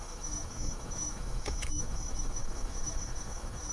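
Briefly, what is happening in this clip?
Computer keyboard and mouse clicks.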